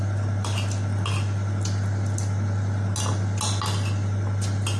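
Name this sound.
spoon and plate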